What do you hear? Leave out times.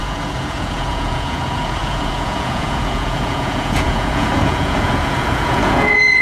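A two-car 620/720 class diesel rail motor set rolling slowly past, its engine and wheel rumble growing steadily louder as it draws near.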